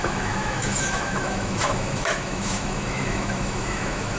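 A steel spoon clinking and scraping against a nonstick frying pan while stirring chopped tomatoes in oil: about five short knocks, the loudest near the end.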